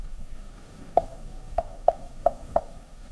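Five soft, short clicks of key presses on a Dell XPS 15's Windows on-screen touch keyboard as letters are tapped on the touchscreen, irregularly spaced over about a second and a half, starting about a second in.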